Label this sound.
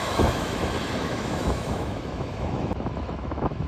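train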